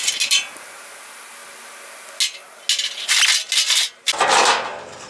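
Metal clinks and scrapes of a wrench working a nut and washers on a bolt through the steel panel of an old DC welder. A few sharp clicks come at the start, then a pause, then a run of clicks from about two and a half seconds in, and a louder clatter in the last second and a half.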